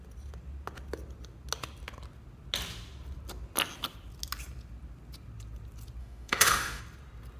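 A small plastic slime cup and its clear lid being handled and pried open, giving scattered plastic clicks and crackles. The loudest is a longer crunchy crackle about two-thirds of the way through.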